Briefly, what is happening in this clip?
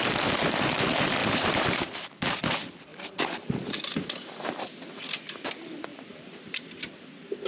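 The zipper of a Snowline Saturn 2-room DX tent being drawn along the tent fabric, a dense rapid ratcheting.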